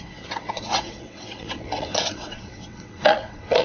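A plastic toy walkie-talkie being handled: light clicks and taps, then two sharper knocks near the end as it is set down on the table. A faint steady hum runs underneath.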